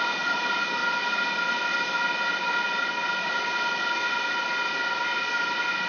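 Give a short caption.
Grade-crossing warning bells ringing without a break, several tones sounding together, over a steady hiss.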